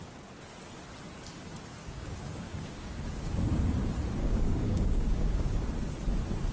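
Steady rain with a deep roll of thunder that builds from about three seconds in, is loudest in the middle and eases off near the end.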